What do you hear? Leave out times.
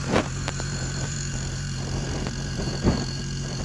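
Gree Versati III 8 kW heat pump outdoor unit running in its defrost cycle: a steady mechanical hum with a faint high whine above it. A few short louder noises stand out.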